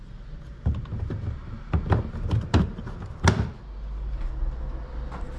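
A series of sharp knocks and clunks from inside a Jeep Renegade's cabin, several in the first half and one more near the end, with a low rumble under them partway through.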